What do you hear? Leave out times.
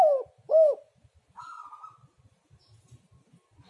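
Spotted dove cooing.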